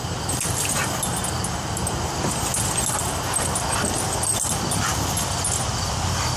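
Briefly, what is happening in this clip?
A dog whimpering and yipping.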